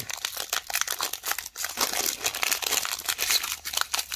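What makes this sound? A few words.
card pack wrapper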